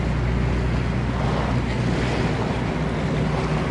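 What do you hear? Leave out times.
A steady low engine hum over a calm bay, with water lapping and wind buffeting the microphone.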